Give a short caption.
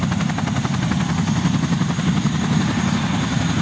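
Boeing CH-47 Chinook on the ground with its two turboshaft engines running and both tandem rotors turning: a steady, rapid rotor chop with a high, thin turbine whine over it.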